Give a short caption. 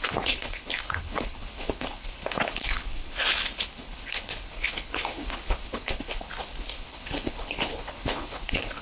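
Close-miked eating of desserts: a person biting and chewing, with many crisp crunching and crackling bites.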